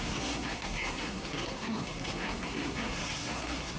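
Pringles Loud potato crisps being chewed: irregular small crunching clicks.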